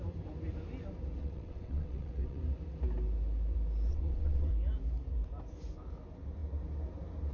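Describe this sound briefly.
Low steady rumble of a car's engine and road noise, with faint voices in the background.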